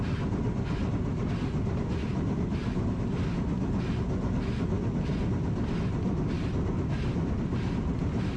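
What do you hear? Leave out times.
Rack steam locomotive of the Furka Steam Railway running on rack track.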